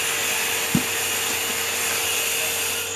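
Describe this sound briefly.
Steady background hiss and electrical hum.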